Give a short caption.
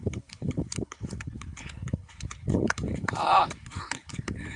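Soccer ball being juggled on foot and knee: a quick, uneven run of taps as the ball is kept up off the grass.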